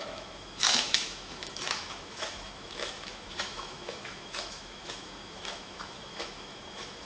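A crisp snap as a raw green onion stalk is bitten off about a second in, then steady crunchy chewing of the raw onion, about two crunches a second, close to the microphone.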